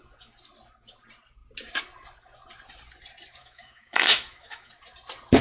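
Sleeved Magic: The Gathering cards being handled and shuffled: faint card rustles, a short loud rustle about four seconds in, then two sharp clicks.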